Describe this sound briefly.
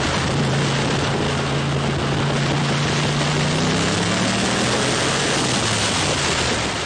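Open-top sports car's engine repeatedly pulling hard and easing off through an autocross course, its pitch rising and falling with each acceleration and lift, over a steady rushing noise.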